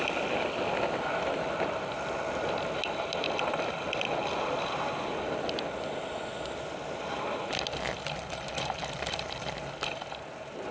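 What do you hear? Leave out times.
Road bicycle riding, heard from a handlebar-mounted camera: steady tyre and wind noise, broken now and then by sharp knocks and rattles as the bike goes over bumps.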